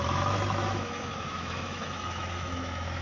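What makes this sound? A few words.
backhoe loader engine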